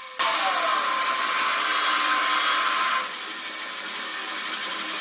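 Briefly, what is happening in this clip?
A wooden handrail block being cut with a hand frame saw: a continuous rasping of the blade drawn back and forth through the wood, broken off abruptly a few times.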